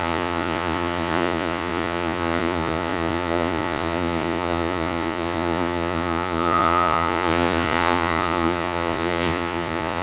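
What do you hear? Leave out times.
Kintetsu 1230 series electric train (Hitachi GTO-inverter stock) running, heard on board: steady rolling noise of wheels on rail.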